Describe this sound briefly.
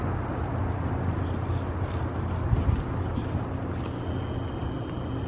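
Horses trotting on the soft sand footing of an indoor arena: muffled hoof thuds over a steady low rumble.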